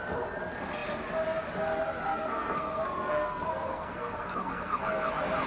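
Vehicle siren sounding a slow wail that rises and then falls over about four seconds, then switches to a fast up-and-down yelp of about four cycles a second.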